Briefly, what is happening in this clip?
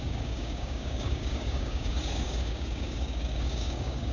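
Diesel freight locomotive's multi-tone air horn sounding.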